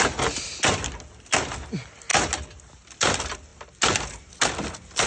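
Work boot stomping repeatedly on the Dodge Neon's engine computer module and the dash wiring around it: about eight hard thuds, roughly one every three-quarters of a second.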